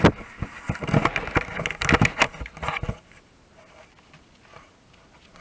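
An animal bumping and scraping against a trail camera right at its microphone: a string of loud knocks, scrapes and crackles for about three seconds, then only faint hiss.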